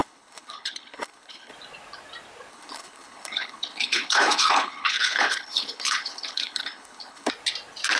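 Paper and cardstock being handled at a craft table: a few light taps and clicks, then crinkly rustling about three and a half to five and a half seconds in and a short burst of it near the end.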